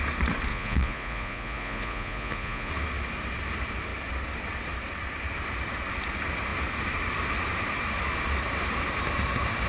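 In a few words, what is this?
longboard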